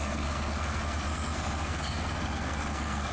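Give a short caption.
Diesel engines of crawler dozers running steadily while they push and level loose dirt, a constant low hum with a clattering edge.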